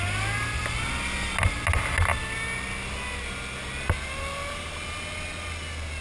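Suzuki Jimny's small engine running under load in snow, a low steady hum with a faint whine that glides up and down. A few sharp knocks about one and a half seconds in, and one more a couple of seconds later.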